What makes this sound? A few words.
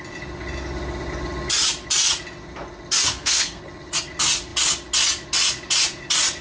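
spray can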